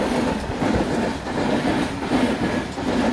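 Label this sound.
freight train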